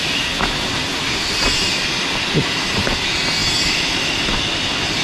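Steady rushing of a tall waterfall in the distance, with a cicada chorus that swells and fades about every two seconds. A few light taps near a half, two and a half and three seconds in.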